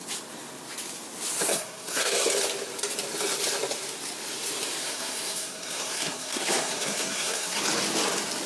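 Snow shovel scraping across a concrete driveway, a few separate strokes, the loudest about two seconds in.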